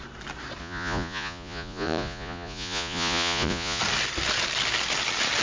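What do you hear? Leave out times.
Thin plastic bag crinkling as it is handled and pulled off the phone's base unit.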